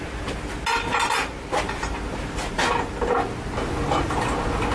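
Small metallic clinks and taps of screws and a screwdriver being handled on a cast aluminium bandsaw table while the table is screwed on. A quick cluster of sharp clinks comes about a second in, then lighter scattered ticks follow.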